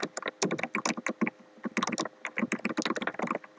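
Typing on a computer keyboard: quick runs of keystroke clicks separated by short pauses.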